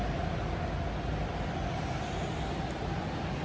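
Steady mechanical drone with a constant hum in an indoor go-kart arena, with no clear change in pitch or level.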